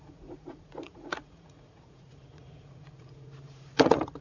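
Light clicks of hands working a wire and hand tools at the saw's switch, then a sudden loud clatter about four seconds in as a pair of wire strippers is put down on a plastic workbench. A faint low hum runs underneath.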